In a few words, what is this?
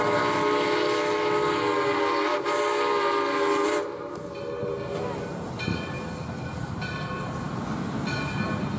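steam whistle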